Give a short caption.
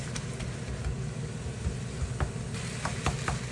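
Chopped bok choy sizzling in hot oil in a frying pan as it is stir-fried.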